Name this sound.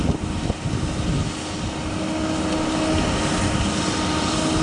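concrete mixer engine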